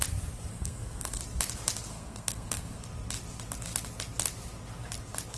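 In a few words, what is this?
sparkler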